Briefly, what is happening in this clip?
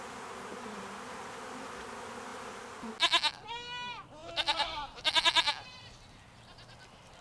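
A duck gives two short, loud calls.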